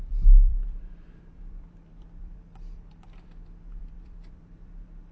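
Computer keyboard and mouse clicks: a sharp key press at the start and a dull thump just after it, then scattered light clicks, over a steady low electrical hum.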